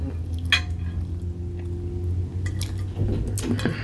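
Cutlery clinking against a plate a few times while pancake is cut and eaten, over a steady low hum.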